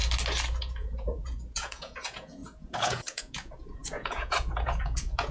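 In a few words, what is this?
clicks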